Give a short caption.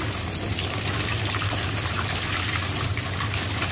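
Tap water running into a plastic bowl of raw chicken pieces in a stainless-steel sink as hands rinse and rub the chicken, with a few sharp knocks against the bowl and sink. A steady low hum runs underneath.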